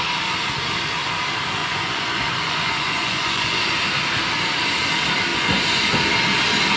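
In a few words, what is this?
steam locomotive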